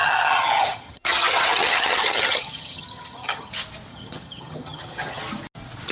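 Water poured from a plastic dipper into a metal cooking pot, in three separate splashing pours: one at the start, one about a second in, and one near the end, with a quieter stretch between the last two.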